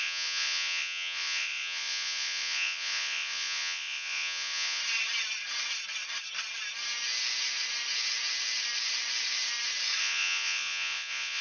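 Craftsman bench grinder's spinning wire wheel brushing the welds on a steel bracket clean: a steady, harsh scratching hiss with a faint hum underneath, wavering a little as the piece is pressed and moved against the wheel.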